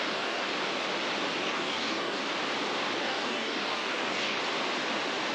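River whitewater rapids rushing steadily, a continuous even wash of moving water.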